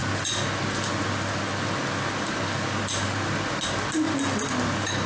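A utensil clinking against a drinking glass while it beats egg mixture: sharp, irregular clicks, with a quick run of them about three and a half seconds in, over steady background noise.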